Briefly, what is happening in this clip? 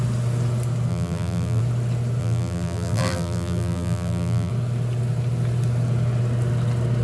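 Battered pork pieces sizzling in hot oil in a pan, with sharp clinks of metal tongs against the pan and plate, over a steady low hum.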